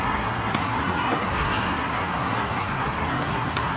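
Steady outdoor background noise at a ballfield, with faint distant voices and a few faint clicks.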